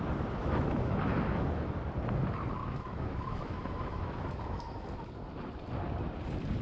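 Wind rushing over a GoPro action camera's microphone while riding a bike: a steady low rumble with a few light clicks, and a faint thin whine from about two seconds in for a few seconds.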